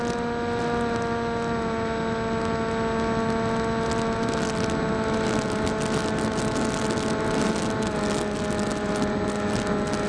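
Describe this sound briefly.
Electric motor and propeller of a PopWing flying wing, heard from its onboard camera in flight, a steady whine over wind rush.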